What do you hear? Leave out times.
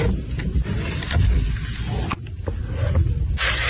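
Clicks and knocks from a Mercedes S-Class's rear-cabin fittings being worked by hand, including a fold-out tray table being opened.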